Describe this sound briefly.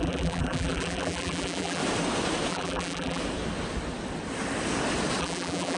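Small sea waves washing up a sandy beach and around rocks.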